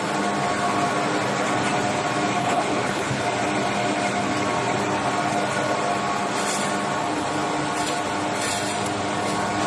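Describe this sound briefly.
1969 OM TMD 25/35 vertical lathe running steadily, a machine hum made of several steady tones.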